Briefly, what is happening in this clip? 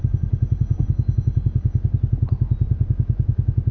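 Utility vehicle's engine idling close by: a steady, low, evenly pulsing throb.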